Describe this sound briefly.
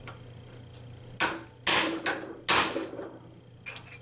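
Hammer striking a chisel held on the stud of a swivel caster, staking the metal over the bearing race to lock it on.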